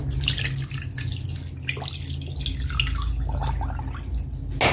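Water pouring from a plastic bottle into an enamel pot, a steady stream splashing into the water already in it. A couple of sharp knocks near the end.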